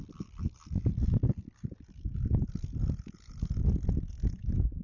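Fishing reel being cranked to wind in the line, a ratcheting mechanical clicking, over heavy wind buffeting on the microphone.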